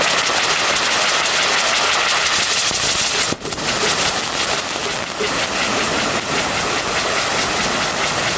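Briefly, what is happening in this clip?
Nico Spirit Sun firework wheel spinning, its burning drivers giving a loud steady hiss.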